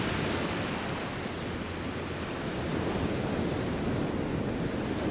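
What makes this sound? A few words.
ocean waves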